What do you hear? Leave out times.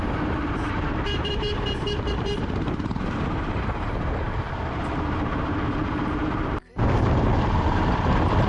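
Royal Enfield single-cylinder motorcycle engine running under way, mixed with wind and road noise.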